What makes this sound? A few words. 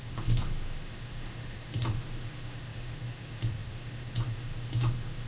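computer mouse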